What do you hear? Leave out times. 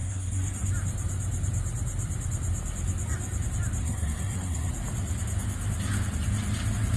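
Outdoor ambience.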